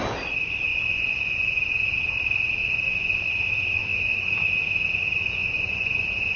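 A soft outdoor hiss, then, under half a second in, a faint steady high-pitched trill of a cricket singing at night, held unbroken without any change in pitch.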